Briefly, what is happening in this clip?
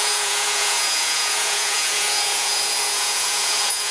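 Flexible-shaft rotary carving tool running at a steady high whine while its bit grinds into the wood of a carving.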